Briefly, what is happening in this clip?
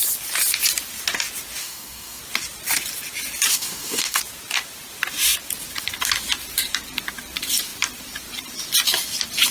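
Wrapping paper being folded and creased by hand on a tabletop: irregular crisp rustles and sharp crackles of paper as fingers press folds flat and tuck flaps behind.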